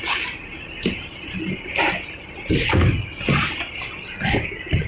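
Cardboard packaging being handled: irregular rustles, scrapes and light knocks, the loudest about three seconds in, as a boxed electric kettle is pulled out of its corrugated cardboard wrapping.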